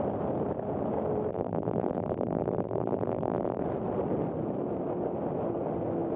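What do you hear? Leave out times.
Lotus Elise S2's four-cylinder engine pulling at highway speed under heavy wind rush on a side-mounted camera.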